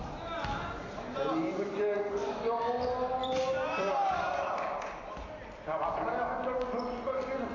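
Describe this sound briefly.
Basketball bouncing and being dribbled on a hardwood gym floor, under near-constant shouting and talking voices from players and spectators.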